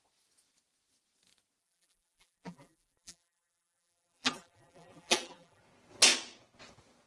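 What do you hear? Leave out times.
A hotel room door with a key-card lock being opened and handled: a string of sharp latch clicks and knocks.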